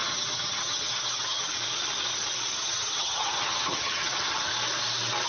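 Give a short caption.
Marinated chicken pieces sizzling in hot oil in a pan on the stove.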